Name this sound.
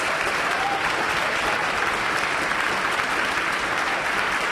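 applause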